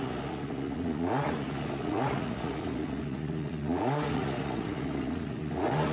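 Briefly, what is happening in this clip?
1986 Suzuki GSX-R750's oil-cooled inline four with a Yoshimura exhaust, running loud at idle and blipped again and again.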